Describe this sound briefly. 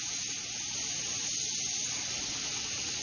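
Compressed-air spray gun with a cup underneath spraying lacquer.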